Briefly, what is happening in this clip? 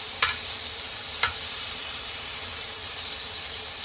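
Bacon and hot dogs sizzling steadily on a hot non-stick induction grill pan.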